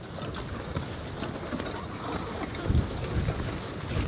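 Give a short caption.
A Belgian draft horse walking and dragging a loaded wooden stone boat over dry grass, with wind gusting on the microphone.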